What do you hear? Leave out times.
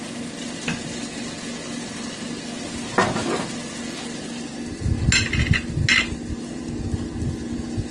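Dishes and utensils clinking in a kitchen: about half a dozen short, sharp clinks spread out.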